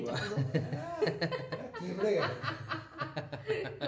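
Several people's voices talking over one another with chuckling and laughter.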